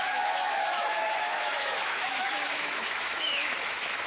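Studio audience applauding, a steady clapping all through, with a few voices rising over it in the first two seconds.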